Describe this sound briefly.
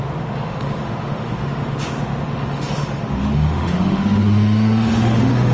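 Detroit Diesel 6V92TA two-stroke V6 diesel of a 1994 New Flyer D40 transit bus, heard from inside the passenger cabin.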